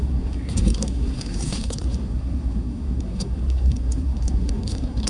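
A plastic drink bottle crinkles as it is handled for about a second and a half, starting about half a second in, followed by scattered light clicks, over a faint low hum.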